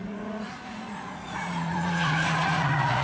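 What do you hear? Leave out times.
Subaru Impreza WRX STI rally car's turbocharged flat-four engine revving hard, its pitch climbing and dropping again and again with gear changes and lifts.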